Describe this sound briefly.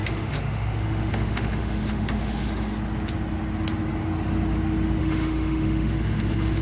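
Scattered light clicks and rustles of hands working at a pickup tailgate, pressing a clear protective film sheet onto the paint, over a steady low hum.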